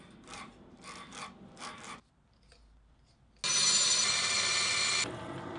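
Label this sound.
bandsaw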